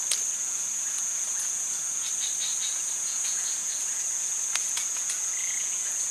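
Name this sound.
insects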